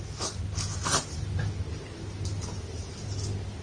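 Hobby knife blade cutting through a paper template into thin 1/16-inch balsa sheet: a few faint, short scratching strokes in the first second or so, then only a low steady hum.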